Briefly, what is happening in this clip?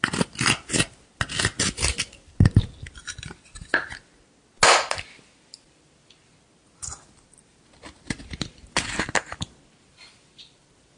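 Pressed eyeshadow being scraped and crumbled out of a palette's pans with a small hand tool: a dense run of rapid scratchy scrapes and crunches.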